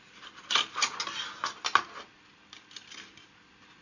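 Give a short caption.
Circuit boards being handled in and out of an instrument's metal housing.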